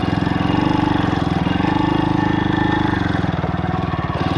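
Pit bike's YX 160cc single-cylinder four-stroke engine running under way with a rapid, even beat, its pitch rising and falling a little as the throttle changes.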